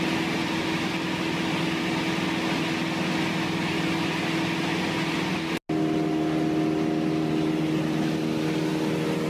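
Light single-engine propeller plane's engine droning steadily, heard from inside the cabin in flight. It drops out for a moment about five and a half seconds in, then a similar steady drone resumes with a slightly different pitch.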